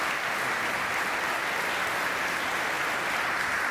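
Audience applauding steadily in a school gymnasium.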